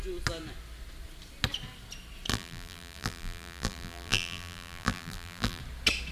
文林國中文隆分部, Tongluo Township - Small village
Outside the school, traffic sound, play basketball, Small village, Binaural recordings, Sony PCM D100+ Soundman OKM II